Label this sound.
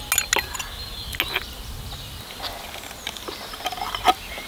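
rooster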